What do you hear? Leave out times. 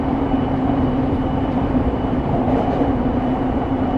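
Running noise of a JR East E217 series motor car (Mitsubishi GTO-VVVF control, MT73 traction motors), heard from on board: a steady rumble with a low hum.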